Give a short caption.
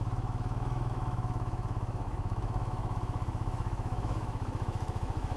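Motorcycle engine running steadily at low speed, heard from the rider's seat.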